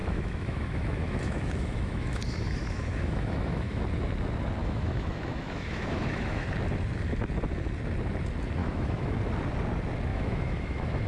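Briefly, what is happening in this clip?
MetroboardX electric skateboard rolling on its air-filled off-road tyres over a gravel trail: a steady rumble mixed with heavy wind noise on the microphone, and a faint steady high whine throughout.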